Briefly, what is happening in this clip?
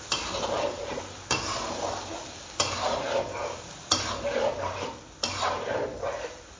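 Spatula scraping and stirring chicken through yogurt and green masala in a metal karahi.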